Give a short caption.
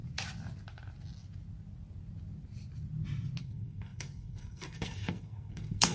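Thin clear plastic of a triangular sandwich box crinkling and crackling as a sandwich is slid into it, with scattered sharp clicks.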